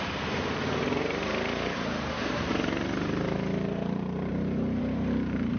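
Off-road 4x4's engine running hard, its pitch rising and falling, then holding steady over the last couple of seconds.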